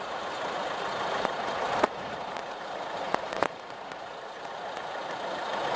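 Rough sea: a steady rushing noise of churning water and breaking waves that swells and fades, with a few sharp clicks.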